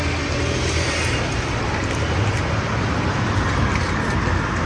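Outdoor city street ambience: a steady low hum of traffic.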